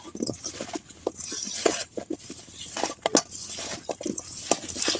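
A bare hand mixing and pressing peeled raw lychees with spices and oil in a stainless steel bowl: irregular soft wet squishes and clicks of the fruit against the steel.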